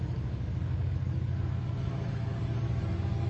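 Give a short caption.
Caltrain diesel commuter train pulling out, its locomotive running with a loud, steady low rumble.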